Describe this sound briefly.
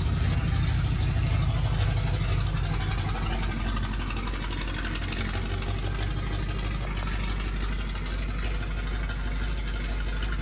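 Ford 351 Windsor V8 in a 1986 F-150 idling through straight-piped exhaust, a steady low rumble of exhaust pulses.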